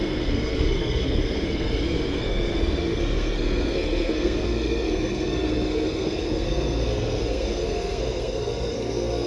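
A steady, low rumbling ambient drone with a faint hiss above it, with no distinct events.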